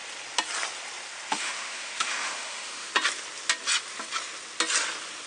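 Prawns and squid sizzling in a large wide metal pan while a metal spatula stirs them, scraping and clinking against the pan several times. The sizzle grows louder near the end as the spiced seafood fries dry.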